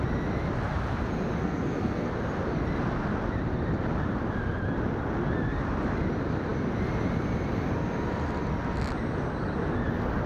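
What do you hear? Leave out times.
Wind rushing over the onboard camera of an FPV model aircraft in flight, with the thin whine of its motor and propeller drifting up and down in pitch.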